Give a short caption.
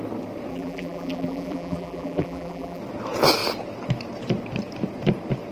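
A person eating ragi mudde and chicken soup by hand, heard close up: soft chewing and mouth clicks.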